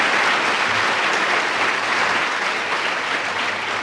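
Audience applauding, a dense steady clapping that slowly fades.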